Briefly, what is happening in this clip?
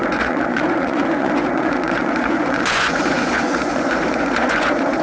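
Steady road and wind noise of a road bicycle riding at speed on asphalt in a group of cyclists.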